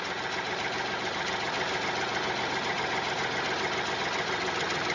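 Tractor engine running steadily with a fast, even chugging.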